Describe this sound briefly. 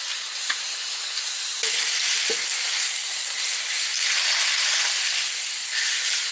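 Chicken curry sizzling and frying in a hot pan, with a few sharp clicks of a utensil.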